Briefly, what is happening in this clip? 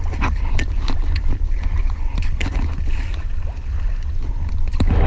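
Surfski paddling: the paddle blades dip and splash, and water laps against the hull in short, scattered splashes over a low wind rumble on the microphone.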